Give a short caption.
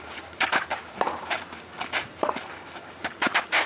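Tennis rally on a hard court: sharp pops of the ball coming off racket strings and bouncing on the court, mixed with quick footsteps and shoe scuffs, many short clicks at irregular intervals.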